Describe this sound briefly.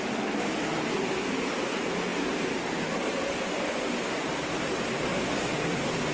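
Steady rushing of water flowing through the rock-cut water channel of Hezekiah's Tunnel.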